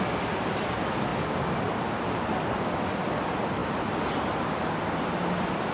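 Steady outdoor background hiss with a few short, high bird chirps scattered through it. A faint low hum comes in about four and a half seconds in.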